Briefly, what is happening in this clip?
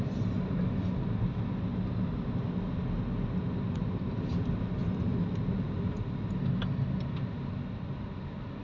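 Steady low road and engine rumble heard inside a moving taxi's cabin, with scattered faint ticks.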